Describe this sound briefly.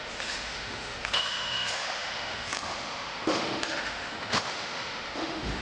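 Ice hockey warmup in a rink: a steady scrape of skates on the ice, broken by frequent irregular sharp cracks and thuds of sticks hitting pucks and pucks hitting the boards and glass.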